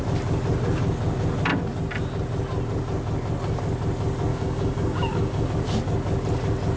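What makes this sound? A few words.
boat engine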